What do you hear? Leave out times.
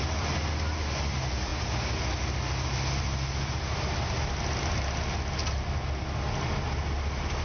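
Scania N94UD double-decker bus on the move, heard from the upper deck: its nine-litre five-cylinder diesel and drivetrain give a steady low running sound.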